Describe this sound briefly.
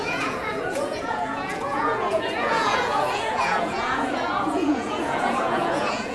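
Many overlapping voices of small children and adults chattering in a large room, with no single clear speaker.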